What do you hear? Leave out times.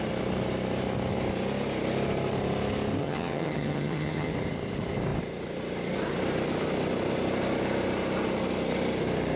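KTM 990 Adventure's V-twin engine running under way, its pitch climbing and falling with the throttle.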